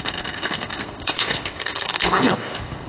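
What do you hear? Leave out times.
Small sharp clicks and taps of a screwdriver and fingers working the screws and plastic bottom cover of a laptop.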